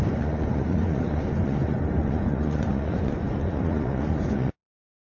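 Steady road and engine noise heard inside a car's cabin while driving on a highway, a low rumble that cuts off abruptly about four and a half seconds in.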